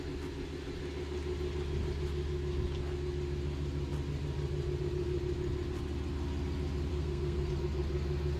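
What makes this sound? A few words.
truck engine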